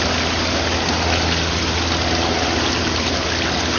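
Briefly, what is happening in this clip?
G-scale model passenger cars rolling across a trestle: a steady rolling hiss of wheels on track with a low hum underneath.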